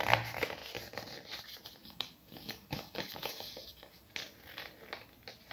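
A thick sheet of good-quality paper, already folded in half three times, being folded and creased again in the hands: faint crinkling with scattered sharp crackles.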